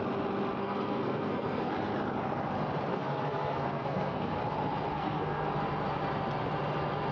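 Mahindra 555 Power Plus tractor's diesel engine running steadily under load, driving a Sonalika rotavator whose blades churn through the soil.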